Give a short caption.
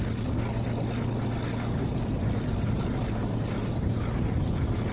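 Class 42 Warship diesel-hydraulic locomotive D832 'Onslaught' working steadily under power on its one remaining Maybach engine, a steady engine drone with a constant rush of wind and running noise. This is the point where the engine was failing, with an unhealthy exhaust.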